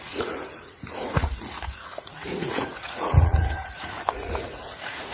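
Footsteps and rustling of people pushing through leafy undergrowth, irregular and fairly quiet, with a few heavier low thuds about three seconds in.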